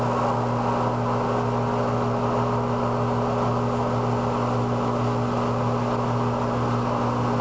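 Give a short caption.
Heil air-conditioner condensing unit running with its contactor held in by hand: the compressor and condenser fan make a steady low hum over an even rush of air. The compressor is pumping the system down, drawing the refrigerant into the condenser with the liquid service valve closed.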